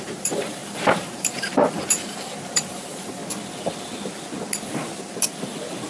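A kamisori razor being honed by hand on a hand-held whetstone: scattered light clicks and taps of steel on stone, with two louder knocks about a second in.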